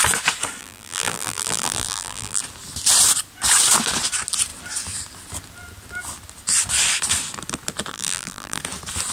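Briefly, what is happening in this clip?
A sheet of A5 copy paper being folded and creased by hand, with fingers rubbing and sliding along the folds. The rustling comes in irregular bursts, with a few sharper crackles.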